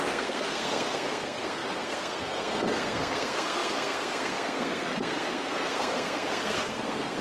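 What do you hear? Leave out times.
Steady rush of wind and breaking surf on the microphone, with a few short, sharp splashes along the way.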